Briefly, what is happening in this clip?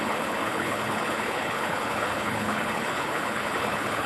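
Steady hum and roar of a lit burner-type heater.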